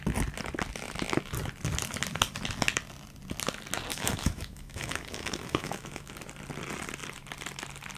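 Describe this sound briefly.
Plastic bag being squeezed and crumpled by hand.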